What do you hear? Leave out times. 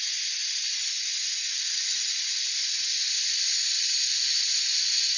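Compressed air hissing steadily out of air-suspension bags as they are dumped through the valve, letting the truck settle.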